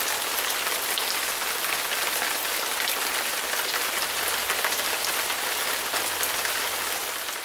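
Steady rain-like hiss with scattered light ticks, fading out near the end.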